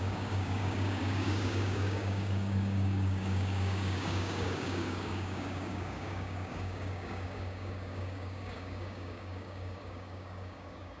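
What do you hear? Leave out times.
Northern Class 144 Pacer diesel railbus running through the station, its underfloor diesel engine giving a steady low drone over wheel and rail noise.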